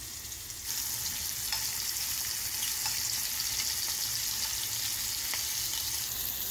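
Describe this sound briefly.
Flour-breaded shrimp frying in hot olive oil: a steady sizzle with occasional small pops. The level jumps up and down abruptly several times.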